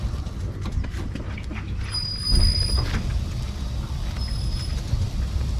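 Light aircraft rolling slowly on its tailwheel over concrete while moved by hand, engine off: a low rumble from the tail with scattered clicks and knocks, and a short high squeak a little over one and a half seconds in.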